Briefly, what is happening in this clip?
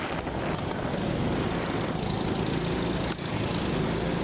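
Go-kart's small engine running hard, its pitch repeatedly climbing as it accelerates, heard from the kart itself with wind rushing over the microphone.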